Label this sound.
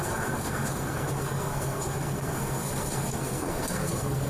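siren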